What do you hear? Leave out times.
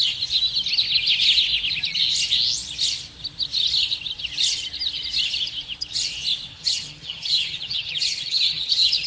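Morning birdsong: several birds chirping at once, a steady run of quick, high, overlapping chirps.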